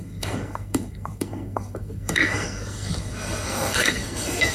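Alaskan Malamute mouthing and licking at a hard plastic treat cup, teeth and paws clicking and knocking against the plastic in scattered small taps, with a few louder knocks about two and four seconds in.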